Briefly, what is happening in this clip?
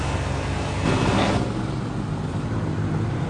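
Motorcycle engines as bikes ride past one after another, revving and shifting.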